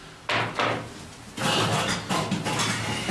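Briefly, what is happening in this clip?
Handling of the stove's metal parts.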